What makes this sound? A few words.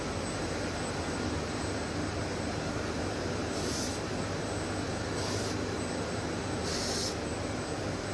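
arc welding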